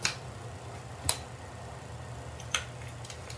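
Four faint, sharp clicks about a second apart over a steady low hum: small handling noises as a flashlight is picked up and moved about.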